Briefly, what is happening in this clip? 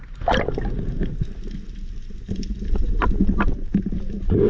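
Water sloshing and gurgling around the camera, with frequent sharp clicks and knocks scattered through it.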